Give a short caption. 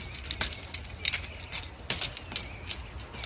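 Light scattered clicks and taps of a folding tubular steel display easel's legs and joints as they are spread out into a tripod.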